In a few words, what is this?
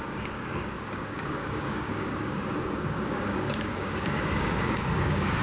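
pliers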